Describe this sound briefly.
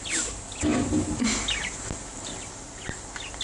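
Budgerigars chirping softly in short, scattered calls.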